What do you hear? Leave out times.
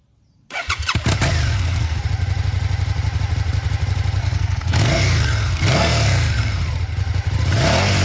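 Suzuki SFV650 Gladius's 90-degree V-twin started through its stock exhaust.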